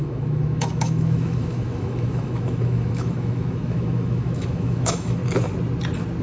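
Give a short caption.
Close-up chewing and biting of tacos, with scattered short crunches and clicks.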